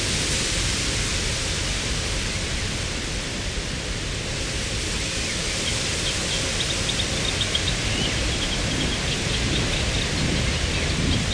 workum: lieuwe klazes leane - the city, the country & me: wind-blown reed
wind-blown reed, young coots and other birds, windturbine in the distance
the city, the country & me: june 22, 2015
22 June 2015, ~14:00